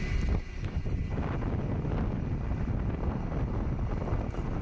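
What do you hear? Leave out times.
Wind rumbling steadily on the microphone, mixed with a vehicle's running and road noise, while riding along a street.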